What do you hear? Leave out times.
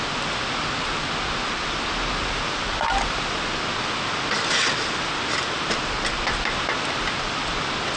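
A few scattered sharp clicks and knocks of a knife on a wooden cutting board as raw chicken is cut.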